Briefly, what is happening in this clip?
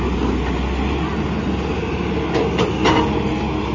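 Kobelco SK210 hydraulic excavator's diesel engine running steadily under digging load in wet mud.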